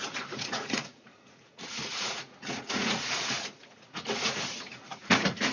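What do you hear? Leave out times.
Polystyrene packing blocks rubbing and scraping against each other and the cardboard box in irregular bursts, mixed with the rustle of the monitor panel's protective foam sleeve as it is handled.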